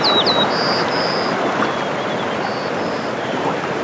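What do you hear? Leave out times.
Steady rushing of a river or stream.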